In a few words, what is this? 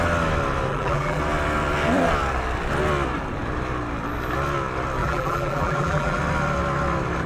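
motorcycle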